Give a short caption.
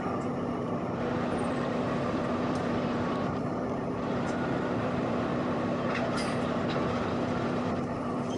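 Pacific National NR-class diesel-electric locomotives, GE 16-cylinder engines, running slowly past as a multi-locomotive consist.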